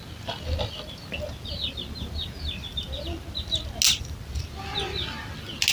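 Two sharp cracks about two seconds apart, from dry palm-leaf stalks snapped by hand, over the quick chirping of small birds in the background.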